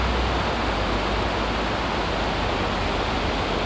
Ulflingen, Luxemburg - Ulflingen, conifer forest, trees in the wind
An einem windigen Sommer Spätnachmittag in einem Nadelwald. der Klang der hohen, dünnen Bäume die sich im Wind bewegen und gegeneinander berühren.
On a windy summer afternoon inside a conifer forest. The sound of the high and thin trees moving and touching each other in the wind.
Troisvierges, Luxembourg